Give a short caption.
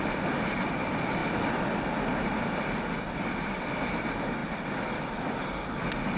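Steady scraping rush of a board or skis sliding over packed, groomed snow on a downhill run, swelling and easing with the turns, with wind rushing over the microphone.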